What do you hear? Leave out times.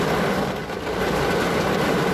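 Steady rain on a car's glass heard from inside the car, mixed with the even drone of a running vehicle.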